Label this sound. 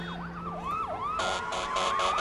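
siren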